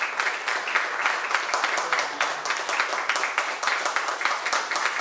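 Audience applauding: many people clapping steadily at once.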